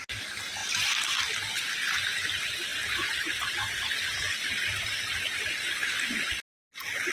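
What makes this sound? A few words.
running water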